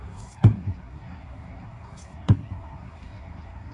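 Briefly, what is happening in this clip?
Sledgehammer striking a tractor tire over and over.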